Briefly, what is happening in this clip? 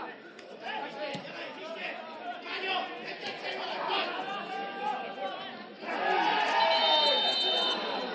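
Players and spectators shouting and calling across an outdoor football pitch, several voices overlapping.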